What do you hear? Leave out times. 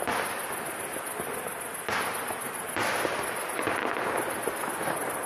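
Fireworks display.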